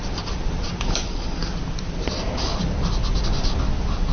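Thick felt-tip marker drawing short stripes on paper in a run of quick scratchy strokes, with one sharp click about a second in.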